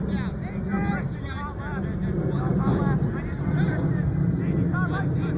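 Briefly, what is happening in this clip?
Indistinct, overlapping shouts and chatter from players and sideline spectators during a youth lacrosse game, with no single clear voice, over a steady low background rumble.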